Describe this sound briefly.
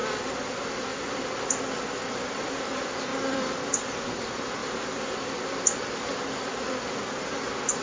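Swarming honeybees buzzing steadily as they fly around and into a wooden swarm trap's entrance.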